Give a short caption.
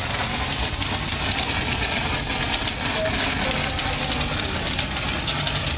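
Car-wash foam spraying steadily from a hand-held nozzle onto the car's body, a continuous hiss over a machine motor running steadily underneath.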